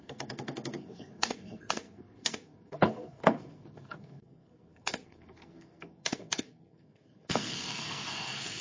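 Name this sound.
jigsaw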